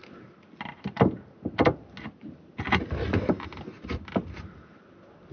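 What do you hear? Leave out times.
Irregular knocks and clatter of a plastic enclosure being handled and pressed against a caravan's underfloor while it is fixed up with a cordless drill.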